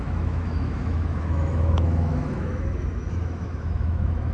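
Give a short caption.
City street traffic: motor vehicles running on the road, a steady low engine sound under a wash of traffic noise.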